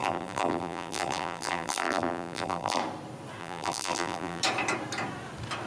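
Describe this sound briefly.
Spanner tightening the bolts that close the sheet-metal blower fan case of a maize sheller.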